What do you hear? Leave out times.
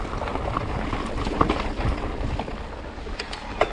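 Electric mountain bike riding over rough, rocky singletrack: tyres crunching on loose stone and gravel, with frequent sharp knocks and rattles as the bike hits rocks, under a steady rumble of wind on the microphone.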